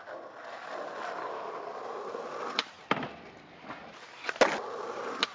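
Skateboard wheels rolling on pavement, building up for about three seconds, then a run of sharp wooden clacks as the board is popped and slapped onto a metal handrail for a front board slide.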